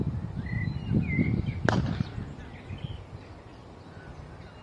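A single sharp crack about two seconds in, a cricket bat striking the ball, over wind buffeting the microphone and scattered bird chirps.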